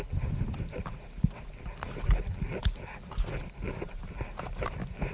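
Footsteps of a hiker in slippers climbing a dirt trail covered in dry leaves: irregular dull thumps and crunching leaves, with hard breathing close to a chest-mounted camera's microphone.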